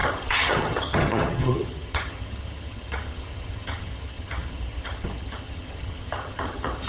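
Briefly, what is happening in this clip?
Celluloid-type table tennis ball clicking off bats and the table in a short rally.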